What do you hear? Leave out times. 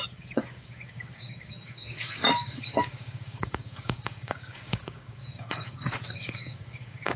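Knife cutting goat heart and kidney on a wooden chopping block.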